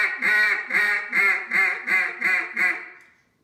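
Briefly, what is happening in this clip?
A bocote-wood double-reed duck call blown by mouth in imitation of a mallard hen. It gives two runs of about nine loud quacks each.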